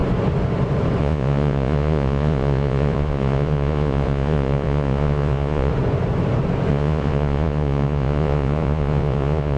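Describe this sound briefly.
Mitsubishi Space Star 1.2's three-cylinder engine droning steadily at high revs, heard inside the cabin, as the car runs flat out near its top speed of about 160 km/h. Wind and tyre noise on a wet road run underneath.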